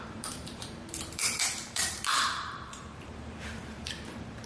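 Crab leg shells being cracked open by hand and teeth: a string of sharp cracks and snaps, four loud ones coming close together between about one and two and a half seconds in.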